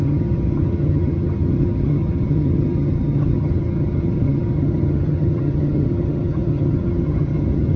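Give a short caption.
Boeing 737-900ER's CFM56-7B26 turbofan engines at climb thrust, heard inside the cabin over the wing: a steady loud drone with a deep rumble and several steady tones on top.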